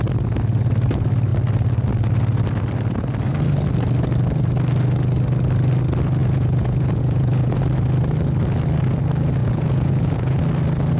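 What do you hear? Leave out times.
Motorcycle engine running steadily while riding along a road, a constant low drone that holds the same pitch with only small changes.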